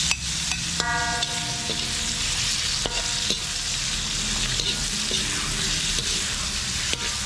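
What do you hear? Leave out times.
Sliced beef and minced garlic sizzling in a hot wok.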